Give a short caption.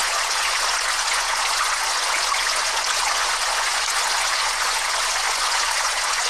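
Small stream running steadily over rocks, water spilling over a low stone step in a small rushing cascade.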